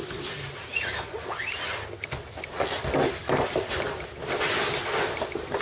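Inflated vinyl pool toys being handled: the plastic rubs and squeaks, with a few knocks, the loudest a little past the middle.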